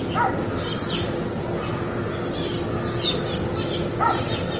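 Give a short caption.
Many small birds chirping.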